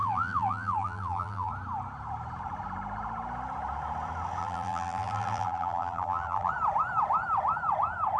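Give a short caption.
Motorcade escort sirens.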